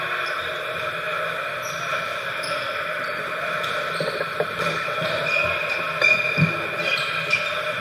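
Gymnasium ambience: a steady hum in the hall, with a few short ball thumps on the hardwood floor, the loudest about five and a half and six and a half seconds in.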